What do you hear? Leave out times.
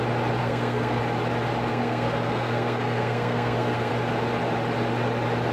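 Steady low electrical hum with an even hiss, unchanging, like a fan or appliance running.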